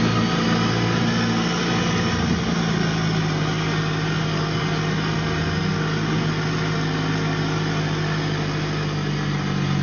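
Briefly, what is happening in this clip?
Off-road 4x4 engine running steadily at low revs.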